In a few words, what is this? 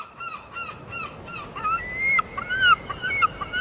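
seagull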